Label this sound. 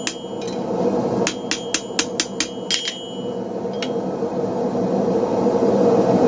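hammer on anvil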